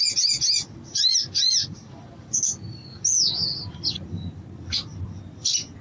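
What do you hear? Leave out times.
Male olive-backed sunbird singing.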